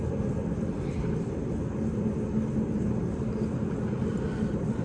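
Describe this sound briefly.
Steady low hum of room noise in a small room, with no distinct events.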